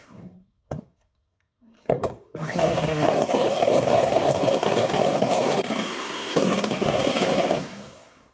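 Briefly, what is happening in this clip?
Electric mixer whisking egg whites toward soft peaks.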